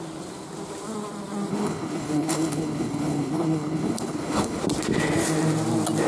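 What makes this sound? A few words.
pick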